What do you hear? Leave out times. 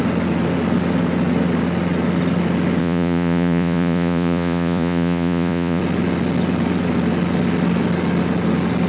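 Steady helicopter noise heard from inside the cabin in flight: the unbroken drone of the rotor and engine, with a strong low hum.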